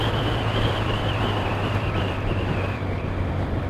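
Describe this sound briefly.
Motorcycle engine under way.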